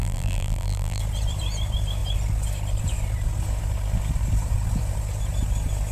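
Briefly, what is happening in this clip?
A steady low engine rumble.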